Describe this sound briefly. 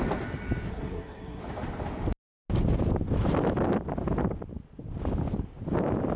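A Trenitalia ETR170 electric multiple unit rolling past with its wheels clattering on the rails.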